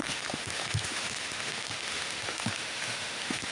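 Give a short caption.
Steady heavy rain, with many sharp drops striking surfaces close by and a few louder clusters of hits.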